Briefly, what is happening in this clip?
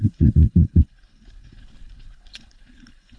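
Underwater sound in shallow, wave-washed water: a steady hiss with scattered clicks and crackles.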